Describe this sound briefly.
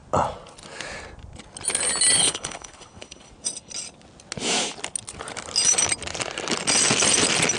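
Small metal hand tools (spanners, sockets, screwdrivers) clicking and clinking together as a motorcycle tool kit is packed away.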